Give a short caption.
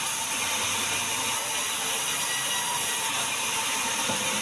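Large sawmill band saw ripping logs lengthwise, a steady loud high hiss of the blade cutting through the wood.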